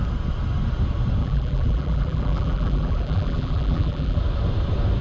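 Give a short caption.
Steady wind rumble on the microphone and road noise from a road bike riding at speed.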